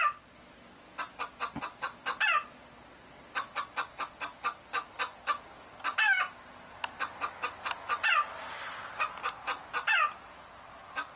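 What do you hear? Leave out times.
Chicken screaming.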